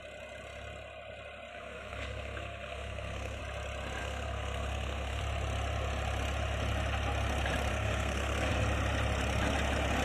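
New Holland 3600-2 tractor's 50 HP diesel engine running steadily under load while its rear-mounted rotavator churns the soil, growing steadily louder as the tractor comes closer.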